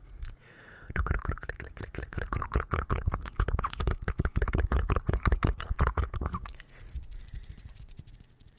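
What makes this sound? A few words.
mouth sounds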